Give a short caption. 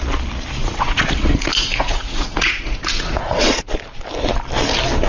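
Close-up eating of a lettuce wrap of braised pork belly: chewing and biting, with many sharp, irregular wet mouth clicks and crisp lettuce crunches.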